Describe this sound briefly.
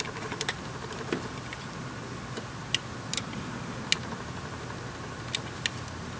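Light scattered clicks and taps of a pair of plastic-framed sunglasses being handled and turned in the fingers, about ten in all, over a faint steady hiss.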